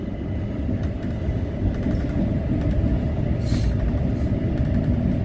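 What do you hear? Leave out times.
Electric narrow-gauge passenger train running downhill, heard from inside the driver's cab: a continuous low rumble of wheels on rail and running gear, with scattered knocks and clicks from the track.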